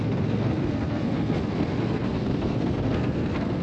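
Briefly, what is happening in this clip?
Harley-Davidson Iron 883 Sportster's air-cooled V-twin running through a Vance & Hines exhaust at a steady cruise of about 45 mph, speed creeping up slightly, with wind rush on the microphone.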